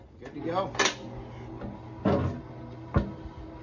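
Steel lid of a rotisserie barrel smoker being closed: metal clanks and knocks, ending in a sharp click near the end. A steady low hum starts about a second in, the smoker's rotisserie motor running.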